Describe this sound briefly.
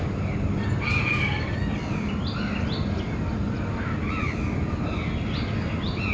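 Crows cawing among many overlapping short bird calls, over a steady low hum of the city.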